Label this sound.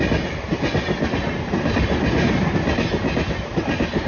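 passenger train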